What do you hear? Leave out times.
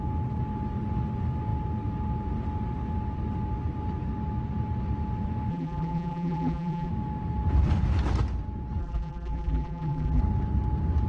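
Jet airliner landing, heard from inside the cabin: a steady engine drone with a high hum over a low rumble.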